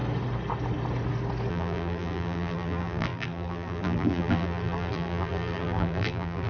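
Chicken hearts and gizzards frying in a saucepan, a steady sizzle over a low hum, with a few sharp clicks of spice jars and a spoon against the pot, the loudest about three seconds in.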